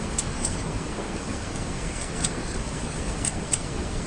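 About five faint, short clicks spread unevenly, from a metal crochet hook working white yarn while single-crocheting increase stitches, over a low steady background hiss.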